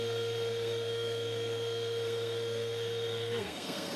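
Electric random-orbit sander with a 320-grit disc sanding a wooden board: it runs at a steady whine, then is switched off about three and a half seconds in and winds down with a falling pitch.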